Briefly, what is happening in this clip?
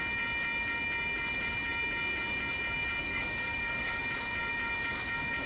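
Freight train's boxcars rolling through a grade crossing: a steady rumble with the clicking of wheels over the rail joints. The crossing's warning bell rings steadily over it.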